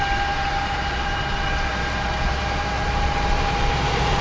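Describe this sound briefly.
Steady motor hum with a high, slightly wavering whine over a low rumble.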